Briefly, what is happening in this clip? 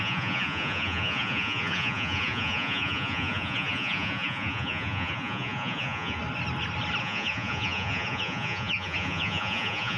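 A large flock of 12-day-old broiler chicks peeping continuously: a dense chatter of many high, short calls, over a steady low hum.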